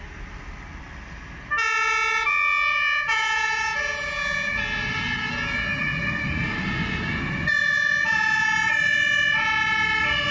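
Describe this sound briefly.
German fire-brigade two-tone siren (Martinhorn) alternating between a high and a low note.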